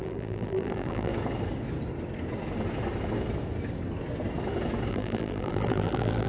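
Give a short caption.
Class 37 diesel locomotive's English Electric V12 engine pulling the train under power, heard from a carriage window over the running noise of wheels on the rails.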